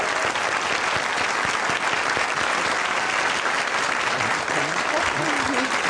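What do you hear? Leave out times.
Studio audience applauding steadily, with a few voices faintly heard under the clapping.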